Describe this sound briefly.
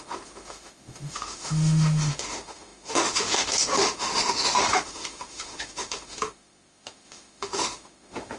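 Plastic and cardboard packaging crackling and clicking as a boxed Intel Xeon processor is unpacked from its clear plastic clamshell tray.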